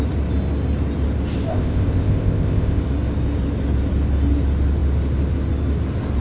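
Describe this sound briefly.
Steady low rumble of a city bus's engine and road noise, heard from inside the passenger cabin, with a few faint clicks.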